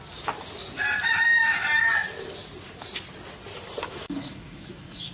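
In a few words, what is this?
rooster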